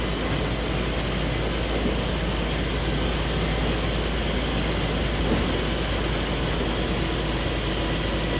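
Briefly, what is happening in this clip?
Scania OSC11 11-litre six-cylinder turbo CNG engine and road noise heard from inside a moving city bus.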